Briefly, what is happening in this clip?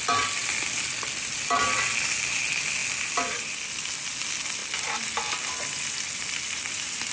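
Pacific halibut fillets sizzling steadily in butter in a hot pan during a hard sear, with a few sharp clinks against the pan as they are basted.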